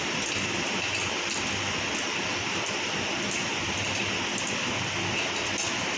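Steady hiss of background room noise with a few scattered light clicks and ticks at irregular intervals.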